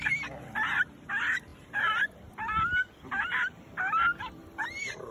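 A reactive Pomeranian yapping on its leash: a steady run of short, shrill yaps, about two a second.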